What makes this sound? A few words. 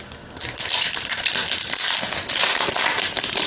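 foil wrapper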